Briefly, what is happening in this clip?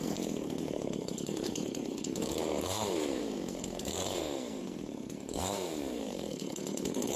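Carver Promo two-stroke petrol chainsaw running, its engine speed rising and falling several times, from bursts at high revs back down to idle.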